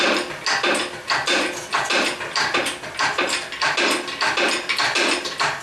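Steady rhythmic mechanical strokes from hand work on the truck's drivetrain, each a short grating clack, a little under two a second.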